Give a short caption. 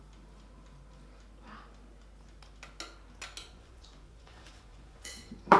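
Kitchen handling sounds: a spoon and small glass jar clinking lightly over a metal baking tray, a few scattered clicks.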